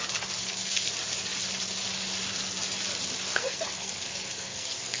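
Hose water spraying with a steady hiss and splashing onto an Asian elephant's head and trunk as she is showered. A low steady hum runs under it and stops near the end.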